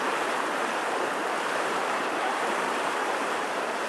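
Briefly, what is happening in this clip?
River water rushing and splashing over rocks in a riffle, a steady hiss.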